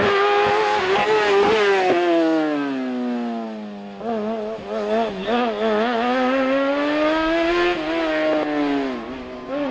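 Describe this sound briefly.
Race car engine revving hard through a slalom chicane, its pitch rising and falling again and again as the driver accelerates, lifts and shifts between the cones.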